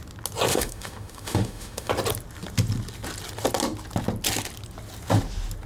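Plastic shrink wrap being torn and crinkled off a hobby box of trading cards, then the cardboard mini-boxes inside handled: a string of short, irregular crackles and rips.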